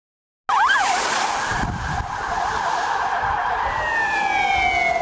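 Emergency vehicle siren cutting in suddenly with a few fast up-and-down yelps, then a long wail sinking steadily in pitch, over a loud rushing noise. Near the end a second rising siren tone begins.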